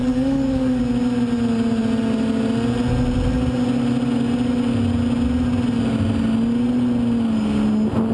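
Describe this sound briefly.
Motor and propeller of a radio-controlled FPV model aircraft, heard from its onboard camera: a steady drone whose pitch wavers slightly with throttle.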